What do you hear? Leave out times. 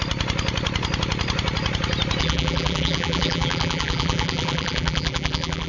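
Tractor engine running with a fast, even chug.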